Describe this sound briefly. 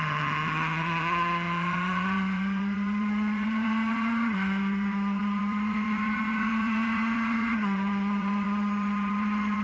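Racing kart engine heard from the driver's seat at speed.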